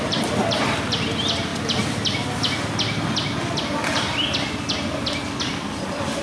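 A bird calling in a rapid, even series of short high chirps, about three a second, that stops about five seconds in, over steady forest background noise.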